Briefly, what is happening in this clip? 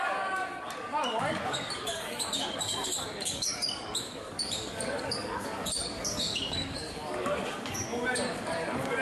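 Basketball game in a gym: the ball bouncing on the hardwood court again and again.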